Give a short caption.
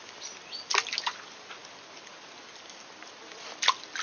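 Rustling of bankside grass and leaves and handling noise as a caught climbing perch is held among the plants. After a cut, quiet swamp background with a few faint, sharp drip-like ticks.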